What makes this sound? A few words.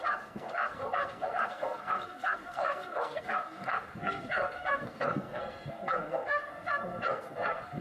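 dog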